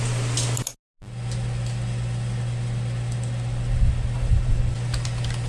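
Typing on a compact wireless keyboard with round keys: a cluster of key clicks and taps, loudest about three and a half to four and a half seconds in, over a steady low hum. The sound drops out briefly about half a second in.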